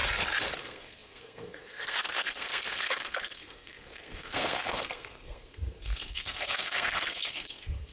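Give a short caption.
Large fresh leaves lining a woven basket rustling and crinkling as crisp fried chicken drumsticks are pressed in among them.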